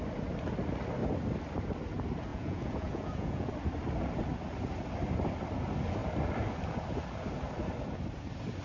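Strong wind buffeting the microphone in gusts, with choppy waves breaking on the shore.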